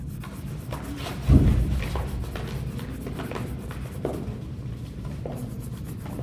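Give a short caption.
Pencil lead scratching and rubbing back and forth on folded paper lying on a wooden desk.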